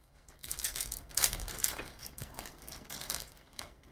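Foil trading-card pack wrappers crinkling and trading cards being handled, in a series of short rustles.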